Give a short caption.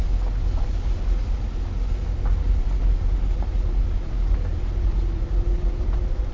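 2009 Nissan Altima Hybrid driving slowly over a dirt and gravel track, heard from outside on the hood: a steady deep rumble of tyres, road and wind.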